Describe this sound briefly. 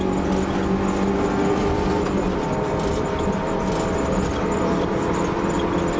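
Fiat Seicento Sporting Abarth's small four-cylinder engine running hard under load on a rally stage, heard from inside the car. The pitch holds fairly steady.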